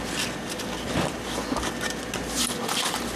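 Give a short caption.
Tarot cards being handled.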